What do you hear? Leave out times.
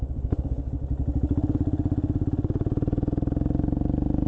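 Royal Enfield Himalayan's 411 cc single-cylinder engine running through a Red Rooster aftermarket exhaust with the dB killer removed, heard from the rider's seat on the move. The loud, deep exhaust note climbs as the throttle opens and drops back several times at gear changes or when the throttle is closed.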